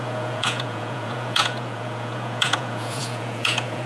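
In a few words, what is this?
clicks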